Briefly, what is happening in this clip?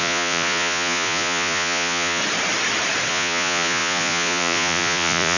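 Heavy rain pouring down steadily in a windy rainstorm, a dense even hiss of rain on the roofs and runoff.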